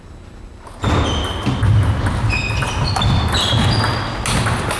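Table tennis doubles rally in a sports hall: the celluloid ball clicking off bats and table, with short high squeaks of shoes on the wooden floor and thuds of footwork. It is quiet for about the first second before the play sounds start.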